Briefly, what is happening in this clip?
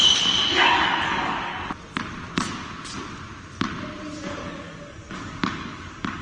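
Tennis rally on an indoor hard court: sharp pops of racket strikes and ball bounces, each echoing through the hall.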